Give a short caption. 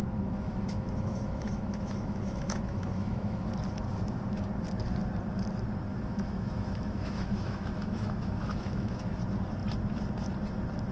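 Cabin of an N700S Shinkansen standing at the platform.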